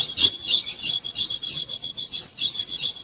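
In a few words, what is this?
grosbeak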